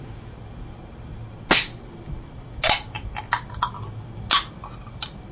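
Aluminium ring-pull energy-drink can handled and opened: a string of sharp metallic clicks and pops, the loudest about one and a half seconds in, with others following over the next few seconds.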